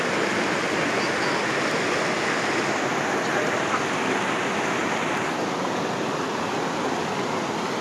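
Shallow rocky river running over stones and small rapids: a steady rush of water.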